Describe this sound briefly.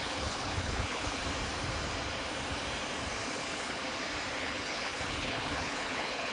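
Airliner engines running at an airport, a steady rush of noise.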